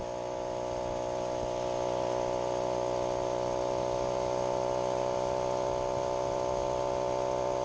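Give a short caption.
Vintage moped's small two-stroke engine running at a steady speed under way, its pitch holding nearly level with small rises and dips.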